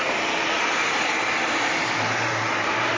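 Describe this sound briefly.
Handheld hair dryer running steadily, a continuous rush of air with a faint motor hum, during a straight blow-dry with a round brush.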